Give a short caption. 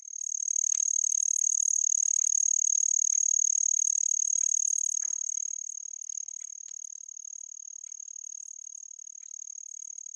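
Insects trilling in a steady, high-pitched drone.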